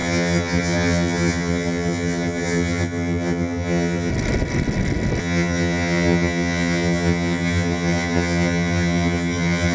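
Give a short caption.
Suzuki GSF600 Bandit's inline-four engine running at road speed under heavy wind rush and buffeting on the microphone.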